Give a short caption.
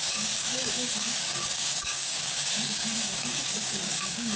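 Chopped onion sizzling as it fries in oil in a stainless steel pot, stirred with a spoon that scrapes and clicks against the pot again and again.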